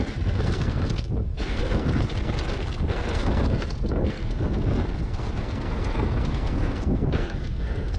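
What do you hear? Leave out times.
Downhill mountain bike running down a dirt trail: a steady loud rush of wind on the microphone mixed with the crunch of tyres over loose ground.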